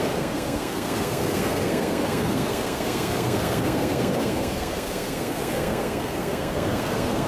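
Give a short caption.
Ocean surf and wind.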